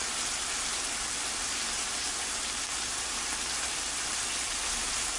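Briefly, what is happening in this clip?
Steady rain falling.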